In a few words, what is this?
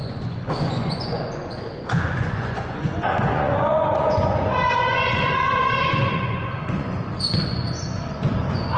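basketball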